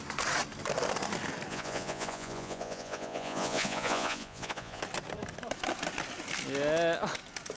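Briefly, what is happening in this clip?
Skateboard wheels rolling over stone paving: a steady, loud grinding rush, broken by occasional sharp clacks of the board.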